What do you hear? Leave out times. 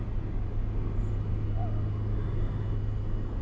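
Outdoor background ambience.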